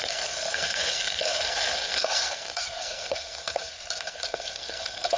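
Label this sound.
frying pan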